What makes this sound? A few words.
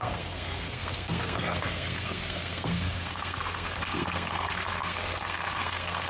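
frying oil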